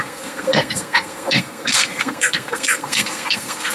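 Pen strokes on an interactive whiteboard's surface as words are written: a string of short, irregular scratching squeaks.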